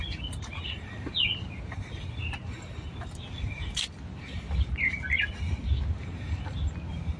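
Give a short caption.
Small birds chirping in short calls here and there, over a low steady rumble, with a few sharp taps.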